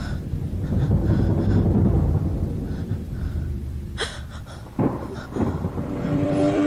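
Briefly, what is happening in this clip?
Suspense film score: a low rumbling drone that swells.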